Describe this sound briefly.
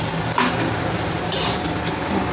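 A utensil knocking and scraping against a metal kadhai as jaggery lumps are worked into the simmering tamarind pulp.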